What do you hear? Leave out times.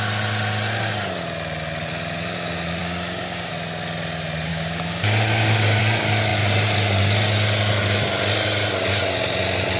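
LKT Turbo forestry skidder's diesel engine working under load as its front blade pushes soil and stones to cut a forest track.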